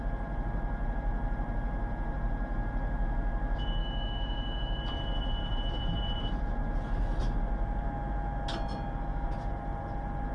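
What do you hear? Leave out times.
Tram heard from inside the driver's cab.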